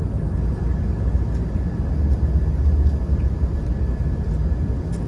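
Steady low rumble of room background noise with no speech, plus a few faint ticks.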